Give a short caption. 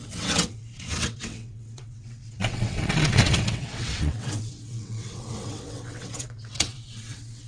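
Blue painter's tape being peeled off painted wood in a series of ripping pulls, over a steady low hum.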